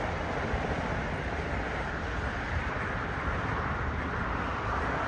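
Boeing 767 jet engines running at taxi idle just after landing: a steady, even noise with no distinct whine.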